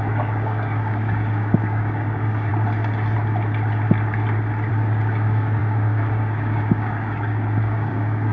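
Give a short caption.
Underwater pool noise heard through the camera's housing: a steady low hum with an even hiss, and a few faint clicks scattered through it.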